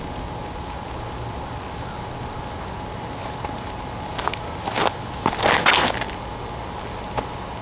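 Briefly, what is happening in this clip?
A few footsteps and a short scuffing burst from a person stepping into a backhand disc golf throw on a paved driveway.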